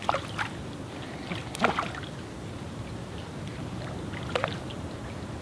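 Shallow water sloshing faintly, with a few short splashes and clicks: about a third of a second in, just under two seconds in, and around four and a half seconds. These come from small, lively fish being let go by hand into the water.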